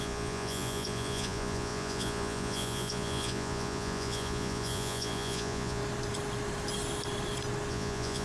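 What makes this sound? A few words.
hard disk drive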